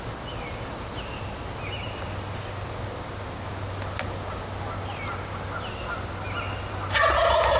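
Wild turkey tom gobbling once, a loud rapid rattling gobble lasting under a second, about six and a half seconds in. Before it come faint high bird chirps and a single sharp click.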